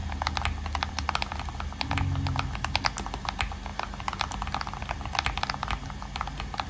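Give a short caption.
Fast typing on a split mechanical keyboard with clear cases and purple keycaps: a dense, continuous stream of key clicks and clacks.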